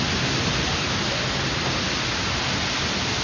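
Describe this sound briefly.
Heavy rain falling steadily: a dense, even hiss with no breaks.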